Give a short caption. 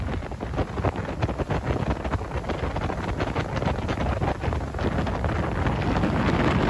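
Wind buffeting the microphone on a speedboat under way, over the steady rush of the motor and hull on the water.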